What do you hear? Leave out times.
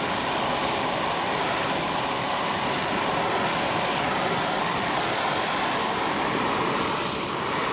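Oxy-fuel torch flame hissing steadily while a cast-iron part is brazed with a flux-coated bronze rod.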